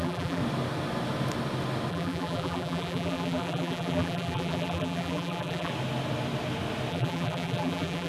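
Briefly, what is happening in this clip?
Steady low droning hum, unchanging throughout.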